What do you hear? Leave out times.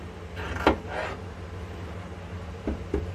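Tailor's scissors snipping through shirt fabric.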